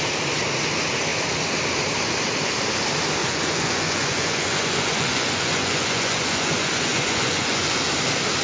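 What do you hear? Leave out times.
Stream water cascading over and between boulders in a small waterfall: a steady rushing noise.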